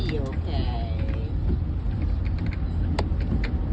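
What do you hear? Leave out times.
Steady low road rumble of a moving car heard from inside the cabin.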